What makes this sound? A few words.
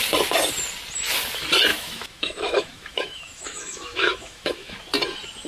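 stirring pan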